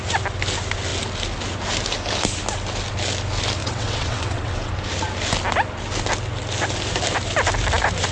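Footsteps crunching through ivy and dry leaf litter, with rustling and a sharp snap about two seconds in, and short high chirps scattered throughout.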